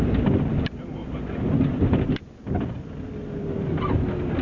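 Low engine and road rumble of a moving bus heard from inside the cabin, with scattered knocks and rattles. The rumble dips briefly about two and a half seconds in, and a faint whine comes in over the last couple of seconds.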